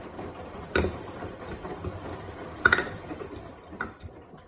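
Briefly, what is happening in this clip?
Front-loading washing machine tumbling a load of wet laundry.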